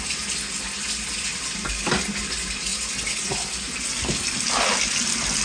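Kitchen tap running steadily into a stainless steel sink, with one sharp knock about one and a half seconds in.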